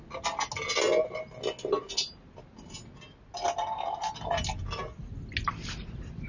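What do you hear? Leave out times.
Cloth rubbing and wiping the bare sandblasted tin box, with uneven scraping strokes and light knocks and clinks of the thin metal tin on the bench.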